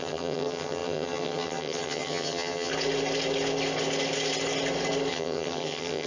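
Shaken cocktail being strained from a metal shaker tin into a martini glass: a thin, steady trickle of liquid. A steady background hum runs underneath.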